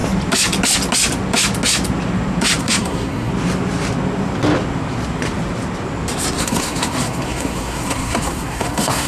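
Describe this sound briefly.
Cloth wiping inside a car's fuel-filler recess.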